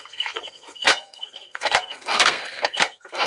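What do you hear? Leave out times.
GY6 125 scooter engine being started after a clutch lining replacement: a few sharp separate clacks.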